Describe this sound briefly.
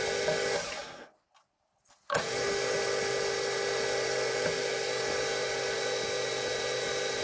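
Metal lathe running with a steady whine from its motor and gearing while a parting tool cuts a taper into a steel pulley blank.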